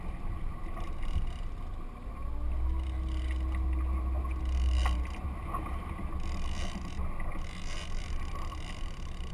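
Small fishing boat underway at sea: engine running with wind and water noise, a steady low rumble and hum that begin suddenly just after the start.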